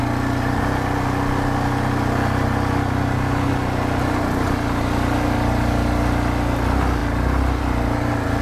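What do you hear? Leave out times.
Yamaha XT660Z Ténéré's single-cylinder engine running steadily while riding.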